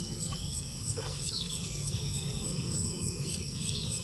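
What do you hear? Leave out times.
Insects chirping steadily in a high, fast-pulsing trill.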